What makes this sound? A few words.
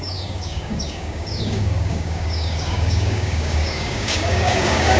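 bird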